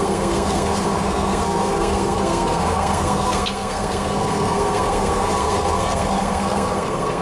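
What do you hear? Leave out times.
Water squeezer (squeezing dewatering machine for PP woven bags and film) running with a steady mechanical hum, with water gushing out of the pressed plastic and pouring down through the drain.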